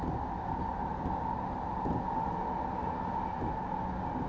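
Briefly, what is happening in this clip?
Onboard running noise of an Odakyu Series 1000 electric train car, heard from inside the car while running between stations. It is a steady rumble of wheels on rail with a steady high whine that drifts slightly in pitch, and a few sharp rail-joint clicks.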